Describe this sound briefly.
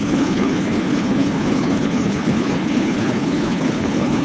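A steady, unchanging rushing drone with a few faint clicks.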